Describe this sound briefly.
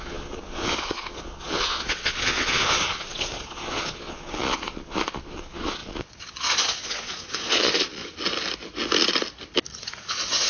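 Close-miked crunching and chewing of mouthfuls of shaved ice and freezer frost: a dense run of crackling bites.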